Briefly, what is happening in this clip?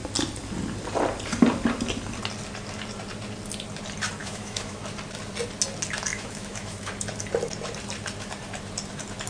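Close-miked eating: wet chewing of hand-fed mouthfuls of rice with paneer gravy, with soft mouth clicks and a few louder smacks, over a low steady hum.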